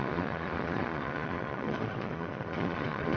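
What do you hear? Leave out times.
Early Odakyu Bus 6000-series city bus on the road, its diesel engine and road noise heard from inside the passenger cabin.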